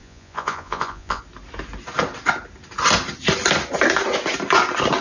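Slime being squeezed and poked by hand: a run of small sticky clicks and pops that grows busier about two and a half seconds in, then dies away near the end.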